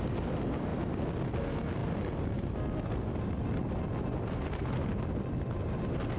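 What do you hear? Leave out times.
Steady rush of freefall wind buffeting the skydiver's camera microphone, a dense noise heaviest in the low range.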